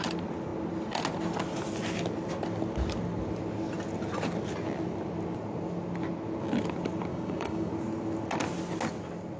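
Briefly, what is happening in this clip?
Plastic food containers and plates clacking and knocking against each other as they are picked up and handled: scattered sharp knocks.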